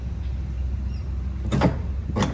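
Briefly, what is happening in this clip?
Handling noise from a petrol lawnmower's plastic fuel cap as it is unscrewed and turned over in the hand: about five scattered clicks and knocks.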